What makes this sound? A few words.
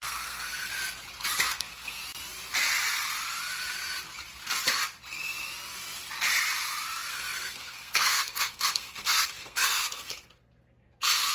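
toy truck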